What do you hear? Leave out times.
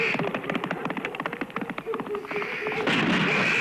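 Night-time outdoor ambience on a film soundtrack.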